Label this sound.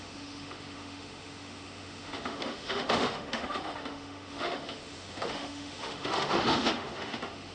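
excavator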